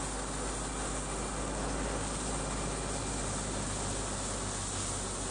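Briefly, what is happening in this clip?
Fiat 640 tractor's four-cylinder diesel engine running steadily at a constant speed.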